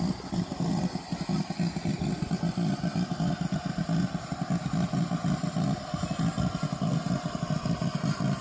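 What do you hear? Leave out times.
GWR 2884-class 2-8-0 steam locomotive No. 3802 running slowly into the platform: a steady low sound with fast, uneven pulsing that grows stronger as it comes closer.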